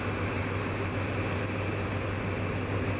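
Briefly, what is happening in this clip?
Steady diesel engine drone with a strong low hum and several steady tones.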